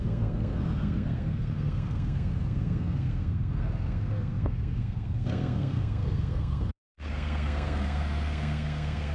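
Motorcycle engines running as several motorcycles ride slowly past, one after another, with people talking in the background. The sound cuts out for a moment about six and a half seconds in, then a vehicle engine runs on with a steady low hum.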